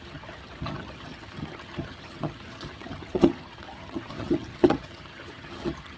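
Floodwater sloshing and splashing in short, irregular bursts as someone stands and works with their hands in it, with a couple of louder splashes about halfway through.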